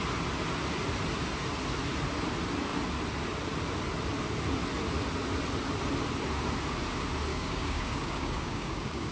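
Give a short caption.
WashTec SoftCare² Pro rollover car wash running its shampoo wash, with SofTecs² foam brushes turning and water spraying in a steady wash noise.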